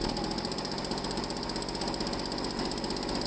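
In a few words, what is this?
leaf blower engine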